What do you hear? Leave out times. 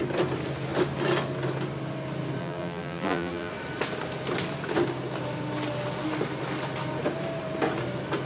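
Hitachi hydraulic excavator's diesel engine running steadily under load, with irregular knocks and cracks as its bucket drags and shifts a felled log through brush.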